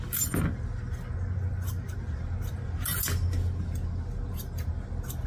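Light metallic clicks and clinks of grooming scissors working around a puppy's feet, with two louder clattering knocks, one about half a second in and one a little past the middle. A low steady hum runs underneath.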